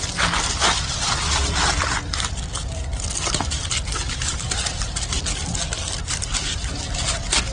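Prickly lettuce leaves being snapped off by hand and handled: scattered small crisp snaps with rustling, and a few louder snaps near the end.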